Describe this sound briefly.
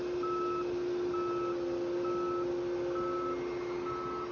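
A John Deere combine backing up.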